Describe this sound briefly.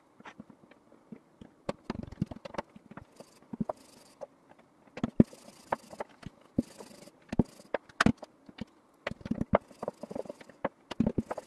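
Wooden rolling pin rolling out thin baklava dough on a floured wooden table, with irregular knocks and taps as the pin and the dough are handled and set down, and short stretches of rolling rumble.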